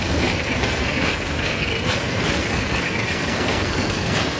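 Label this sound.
freight train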